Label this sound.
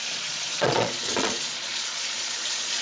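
kitchen tap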